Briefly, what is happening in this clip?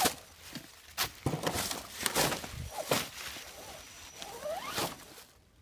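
Axial AX10 Deadbolt RC rock crawler picking its way over rocks through dry fallen leaves: irregular crackling and rustling of leaves under the tyres, with the small electric motor and gears whining in short, uneven bursts as the throttle comes and goes.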